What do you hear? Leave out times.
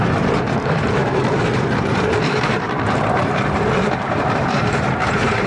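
Small 10¼-inch-gauge steam train running along the line, heard from a passenger coach: a steady rumble of wheels on the rails with scattered light knocks.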